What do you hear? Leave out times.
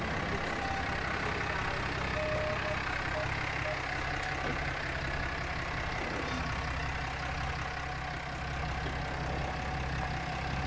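Ram pickup truck's engine idling steadily while the truck is eased backward slowly under a slide-in truck camper.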